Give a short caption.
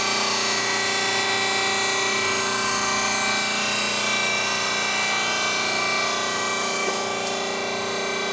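DoAll TF-14 metal-cutting band saw running, its blade sawing through rectangular steel tube with a steady whine and rasp.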